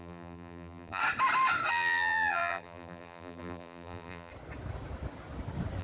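Rooster crowing once, a single call of about a second and a half that drops in pitch at its end.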